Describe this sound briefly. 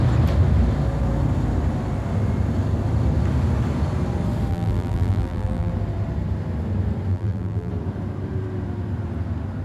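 A bus's engine and drivetrain heard from inside the saloon as it drives, with a steady drone of engine and road.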